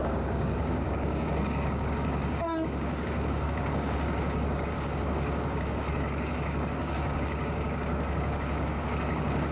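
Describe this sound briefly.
EMD GR-12 diesel-electric locomotive running along the line: the steady drone of its twelve-cylinder EMD 567 engine over the noise of wheels on rail.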